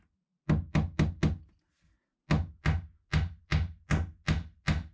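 Small hammer tapping panel pins into a board at the back of a wardrobe shelf: a run of four quick sharp taps, a short pause, then about eight more at an even pace of roughly two and a half a second.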